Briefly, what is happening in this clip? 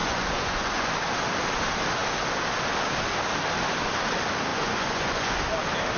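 Plaza fountain with a tall jet and water spilling over a long ledge into a pool: a steady, loud rush of falling and splashing water.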